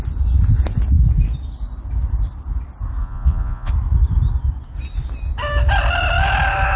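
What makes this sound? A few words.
rooster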